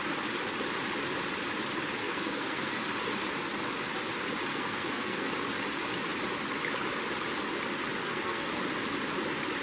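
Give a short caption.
Small creek running steadily, an even wash of flowing water.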